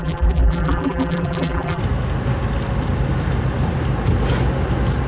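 Car engine idling with a steady low rumble, heard from inside the stopped car's cabin.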